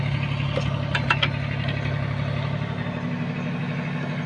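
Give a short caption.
Steady low machinery drone, like an engine running.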